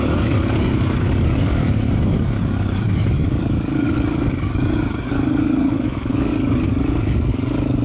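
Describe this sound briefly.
KTM Freeride enduro motorcycle engine running as the bike is ridden along a dirt trail, its pitch rising and falling with the throttle.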